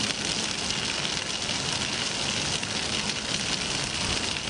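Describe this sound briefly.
Fountain water jet spraying onto wet stone paving, a steady rain-like hiss and splatter.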